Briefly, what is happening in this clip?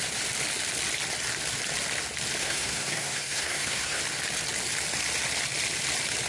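Steady rush of running water, as from a small stream or flowing trickle.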